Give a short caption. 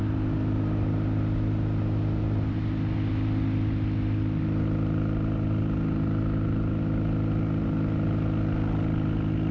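Kawasaki KZ750 motorcycle engine running at a steady cruising speed, its pitch holding even.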